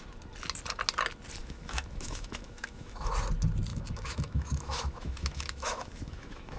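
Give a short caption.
Handling noise on a wooden tabletop: a plastic zip-lock bag of small model-train parts rustling.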